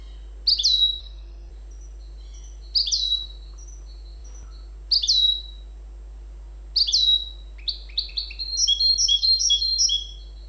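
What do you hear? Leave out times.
Goldfinch × canary hybrid (mule) singing.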